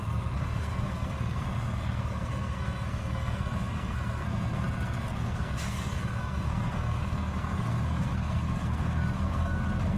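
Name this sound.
truck engine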